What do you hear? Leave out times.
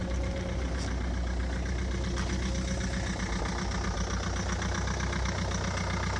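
Ford Focus 2.0 TDCi's PSA DW10 four-cylinder turbo-diesel idling cold, soon after a cold start at −1°C, with a steady diesel clatter.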